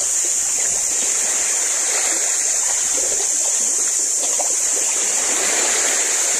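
Shallow seawater lapping and trickling at the shoreline, a steady, even wash with a constant high hiss over it.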